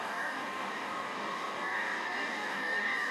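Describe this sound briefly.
Boeing 767-300 jet engines spooling up: a whine of several tones climbing slowly in pitch, while the aircraft is coupled to a pushback tug.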